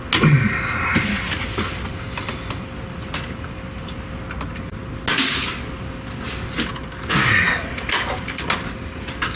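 Gamo Whisper Fusion Mach 1 .22 break-barrel air rifle with IGT gas piston, fired once about four and a half seconds in: a single sharp shot with a short ring after it. Around it are the mechanical rasps and clatter of the barrel being worked, and light clicks near the end as the barrel is broken open to cock for the next shot.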